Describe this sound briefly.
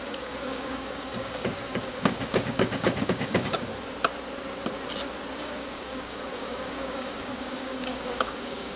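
Honey bees buzzing steadily in large numbers around cut brood comb.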